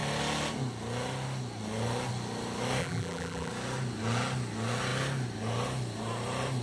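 Off-road vehicle's engine revving up and down over and over, its pitch rising and falling about twice a second, with bursts of noise at each rev, as it works hard through the course.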